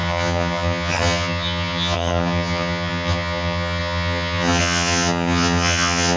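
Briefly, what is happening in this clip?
A truck engine idling steadily, with tools clanking about and a few voices.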